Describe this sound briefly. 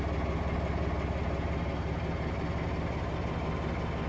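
BR Class 14 diesel-hydraulic locomotive D9529's Paxman diesel engine idling, a steady low hum that stays even throughout.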